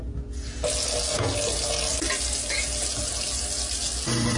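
Kitchen tap running into a stainless-steel sink while a glass jar is rinsed under it, with a sharp knock about one and a half seconds in. Near the end a louder steady low hum joins the running water.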